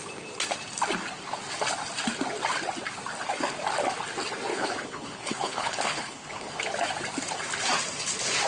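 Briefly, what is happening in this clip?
A German shorthaired pointer wading in a shallow creek, the water splashing and sloshing faintly and irregularly around its legs as it moves.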